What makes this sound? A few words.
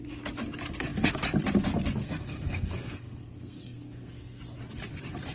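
dog footsteps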